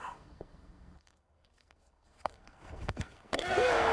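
A couple of sharp knocks, then about three and a half seconds in a sudden loud outburst of many voices shouting and cheering together, greeting a strikeout.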